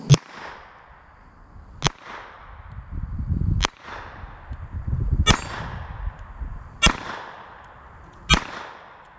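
Colt Model 1908 Vest Pocket pistol firing six .25 ACP shots at a slow, even pace, about one and a half seconds apart. The six shots empty its six-round magazine.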